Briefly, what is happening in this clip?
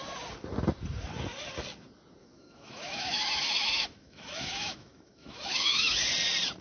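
Electric motor and drivetrain of an HSP Climber 4WD RC crawler whining in a string of short throttle bursts, each rising and falling in pitch, as it is blipped to push through wet snow where the tyres find little grip. Quieter low thuds come before and after the bursts.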